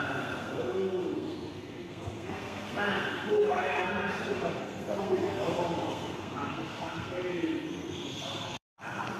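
Indistinct voices of people at a swimming pool, talking and calling. The sound cuts out completely for a moment about eight and a half seconds in.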